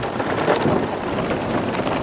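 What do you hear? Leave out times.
Storm noise of steady rain and wind.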